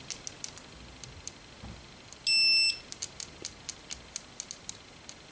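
UNI-T UT61B multimeter in continuity mode, its probe tips tapped together again and again with light clicks. Only once, about two and a half seconds in, does its buzzer give a short high beep of about half a second. The continuity test is slow, so most brief contacts get no beep.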